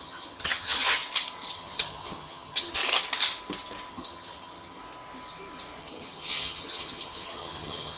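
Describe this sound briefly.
A cardboard smartphone box in plastic shrink-wrap being handled and turned over, rustling and clicking in several short bursts.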